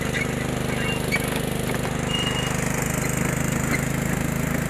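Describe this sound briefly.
Miniature ride-on park train running along its track, heard from aboard one of its cars. A steady low drone and rattle carry through.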